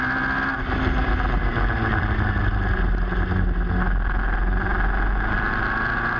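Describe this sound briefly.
Formula Junior race car's engine heard from onboard, racing hard: the engine note climbs through the revs and drops back at each gear change, again and again.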